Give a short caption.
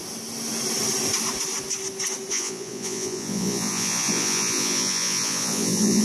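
CNC V-grooving machine running on stainless steel plate.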